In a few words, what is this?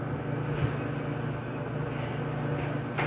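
footsteps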